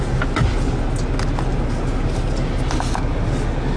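Center console armrest lid shutting with one sharp knock about half a second in, followed by a few faint clicks, over a steady low background noise in the car cabin.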